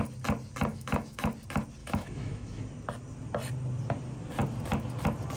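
Kitchen knife chopping on a cutting board in a steady rhythm of about three even strokes a second, over a low steady hum.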